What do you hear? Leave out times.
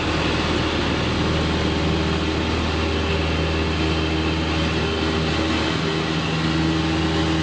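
Single-engine propeller airplane's piston engine and propeller at takeoff power, heard from inside the cabin as a loud, steady drone through the takeoff roll and lift-off.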